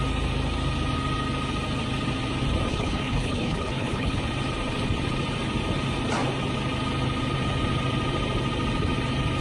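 Large marina forklift's engine running steadily while it lowers a boat into the water, with a thin steady whine above the engine. A single sharp click comes about six seconds in.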